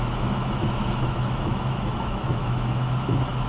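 Inside a vehicle's cabin, driving slowly on a wet freeway: a steady drone of engine and tyres on the wet road, with a low steady hum underneath.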